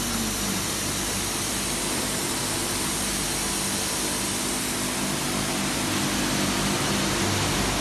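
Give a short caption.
Coil-nail collating and coiling machinery running: a steady noisy whir with a constant low hum.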